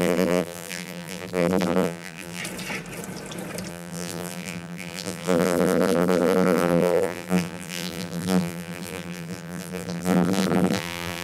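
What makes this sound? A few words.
frying pan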